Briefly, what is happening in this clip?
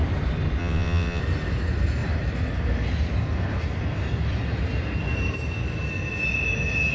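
Double-stack intermodal freight train rolling past: a steady low rumble of steel wheels on rail.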